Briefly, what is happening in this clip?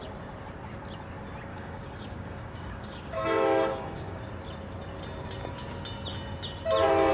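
Amtrak passenger locomotive's air horn sounding a steady multi-note chord in a series of blasts as the train approaches.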